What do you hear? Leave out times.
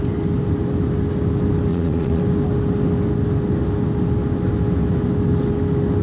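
Airliner cabin noise during the descent: a steady rush of jet engines and airflow with a constant droning tone.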